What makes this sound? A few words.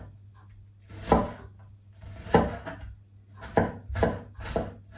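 knife chopping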